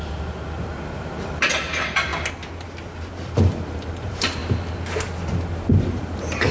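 Wrenches clinking and knocking on the upper control arm cam bolts of a 2003 Chevrolet S10's front suspension as the bolts are turned for an alignment adjustment and snugged down. There is a quick cluster of knocks about one and a half seconds in, then single knocks about once a second, over a steady low hum.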